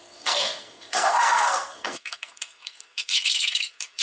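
A spatula scraping and stirring cooked chicken pieces around an aluminium kadai, lifting the browned bits off the pan's bottom into the meat. There are a few separate scrapes, then a quicker run of brighter scrapes and clicks near the end.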